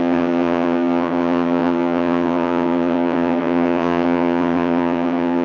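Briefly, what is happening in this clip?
Powder-coating booth's extraction fans running.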